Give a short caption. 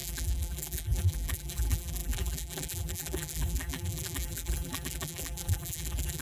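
Steady low rumble mixed with dense crackling noise, with no clear tone or rhythm.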